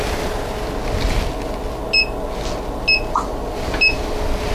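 MS5910 RCD loop tester's alarm beeping, four short high beeps about once a second starting about two seconds in. It signals a trip time over 300 ms: the 10 mA type AC residual-current switch did not trip at half its rated residual current.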